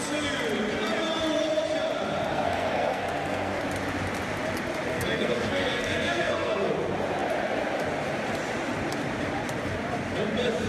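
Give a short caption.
Large football-stadium crowd: thousands of voices singing and shouting together at a steady, loud level.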